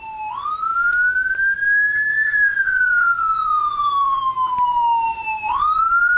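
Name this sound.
siren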